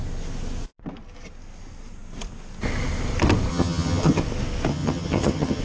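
Gloved hands handling an extension cord and its plug, with several sharp clicks and knocks over a steady rustle. Before that, the sound cuts out abruptly about a second in and only faint clicks follow.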